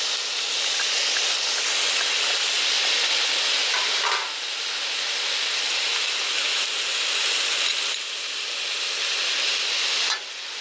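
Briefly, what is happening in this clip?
Minced meat sizzling as it is stir-fried in a wok on a gas camp stove. A spatula and ladle scrape and clack against the wok.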